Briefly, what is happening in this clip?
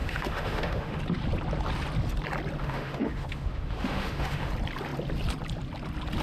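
Water sloshing and splashing around a kayak, with scattered knocks and a few louder splashes, over a steady low rumble of wind on the microphone.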